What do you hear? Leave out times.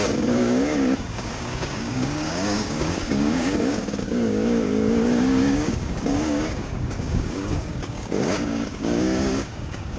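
KTM 250 XC two-stroke dirt bike engine being ridden hard.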